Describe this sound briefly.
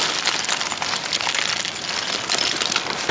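Open fire of dry sticks burning, with a steady hiss and many quick, irregular crackles and pops.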